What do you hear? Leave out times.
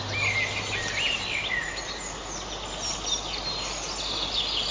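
Outdoor birdsong: several wild birds singing and calling in varied short phrases and trills over a faint background hiss.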